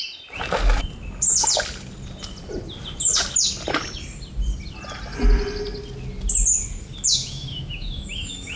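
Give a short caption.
Small birds calling with short, high chirps and quick falling notes.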